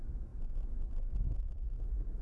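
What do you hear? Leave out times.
A moving car's engine and road noise, picked up from inside the car: a loud, heavy low rumble.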